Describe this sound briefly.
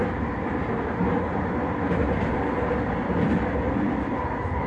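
Running noise inside a moving SkyTrain car: a steady rumble of the wheels on the elevated track, with a steady electric whine over it.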